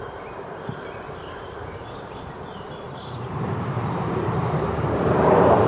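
Outdoor field-recording ambience: a steady, even rush with no clear pitch or rhythm. It swells from about halfway through to its loudest near the end.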